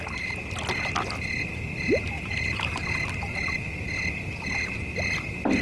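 Night-time pond chorus of crickets and frogs: a steady high-pitched trill with a regular pulsing chirp over it.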